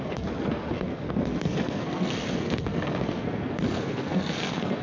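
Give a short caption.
Many fireworks going off at once around a city: sharp bangs overlapping on a continuous bed of crackling.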